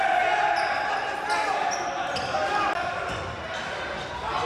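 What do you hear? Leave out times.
Live game sound in a gym: a basketball bouncing on the hardwood court amid scattered knocks, while players and coaches call out without clear words, all echoing in the large hall.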